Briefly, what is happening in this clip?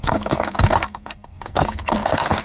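A car tyre rolling over and crushing small plastic objects and candy, in about five separate short bursts of crackling, snapping and clinking with brief silences between them.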